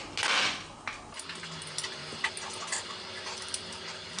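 Hard plastic clicks and knocks from handling the plastic parking-sensor bar while its batteries are fitted: a loud click about half a second in, then faint scattered taps.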